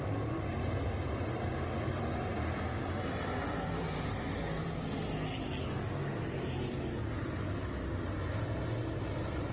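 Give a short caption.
Dirt late model race car engines running with a loud, steady drone.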